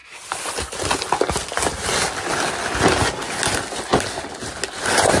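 Black plastic bubble mailer being handled and opened: continuous crinkling and rustling of the plastic, with a few sharp crackles.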